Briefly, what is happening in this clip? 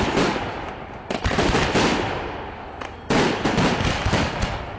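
Aerial firework shells bursting overhead in a dense barrage: loud, sharp bangs follow one another with hardly a pause, many overlapping.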